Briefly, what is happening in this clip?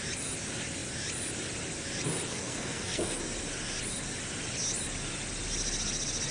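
Outdoor ambience.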